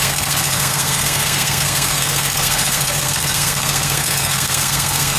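Jeep Cherokee XJ's engine idling steadily, with no revving.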